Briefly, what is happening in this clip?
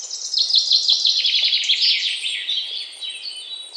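Birdsong.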